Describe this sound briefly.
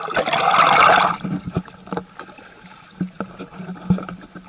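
Kayak paddles dipping and water splashing and trickling around an inflatable kayak.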